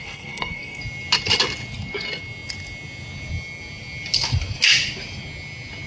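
Scattered light clicks and knocks as a set-top box circuit board is handled and set down in its metal case, the sharpest click about four and a half seconds in, over a faint steady high tone.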